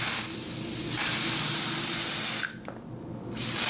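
Wig Dealer lace spray hissing from its aerosol can in a long spray of about three seconds, stopping briefly, then starting again near the end, as it is sprayed along the hairline to lay down wig lace.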